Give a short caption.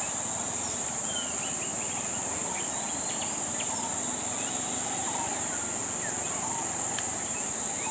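Steady high-pitched drone of insects from the roadside forest.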